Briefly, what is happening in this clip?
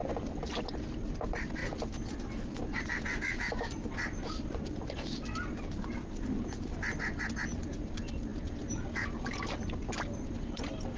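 Hands scraping scales off whole hilsa fish in a basin of water: faint scattered scrapes, clicks and small splashes.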